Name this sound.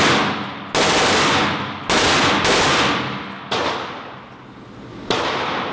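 rifle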